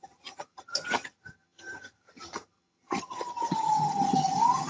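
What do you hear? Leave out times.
An emergency vehicle siren wailing, its pitch slowly rising and falling in long sweeps.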